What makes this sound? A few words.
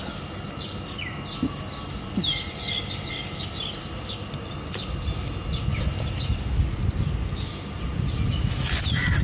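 bird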